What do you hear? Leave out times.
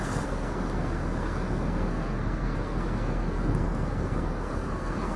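Steady low drone of a passing tanker barge's engine, mixed with wind rushing on the microphone.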